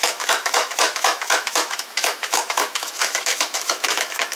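A deck of oracle cards being shuffled by hand: a rapid run of crisp card clicks and slaps, about four a second, softer in the second half.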